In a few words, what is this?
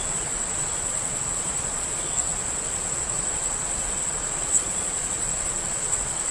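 cricket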